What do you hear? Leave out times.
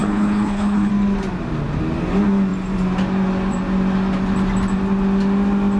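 Renault Clio 182's 2.0-litre four-cylinder engine racing at high revs, heard from inside the stripped race car's cabin.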